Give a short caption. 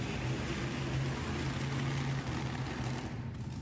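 Monster truck engine running loud and steady as the truck drives around the dirt floor.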